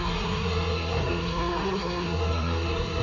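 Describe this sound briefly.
Radio-controlled helicopter in flight, its motor and main rotor making a steady whine, heard from on board. The pitch shifts slightly a few times as it turns.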